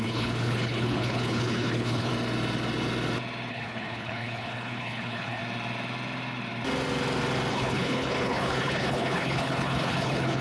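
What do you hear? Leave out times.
Tractor diesel engine running steadily under heavy load while ploughing wet, muddy ground.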